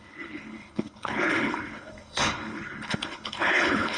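Blu-ray discs and a clear plastic disc case being handled: sharp plastic clicks, the loudest about halfway through, with scraping as the discs are lifted and slid out.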